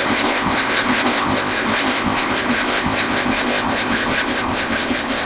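Starter cranking the 1964 VW Beetle's 1500cc air-cooled flat-four with a steady, rhythmic churn, the engine not catching, then stopping abruptly at the very end. The owner puts the slow start down to fuel taking a long time to reach the carburettor from the front tank.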